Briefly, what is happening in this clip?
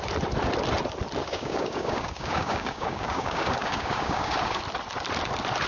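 Passenger train running, heard from inside a coach: a steady rumble and rattle of wheels on rails with irregular clatter.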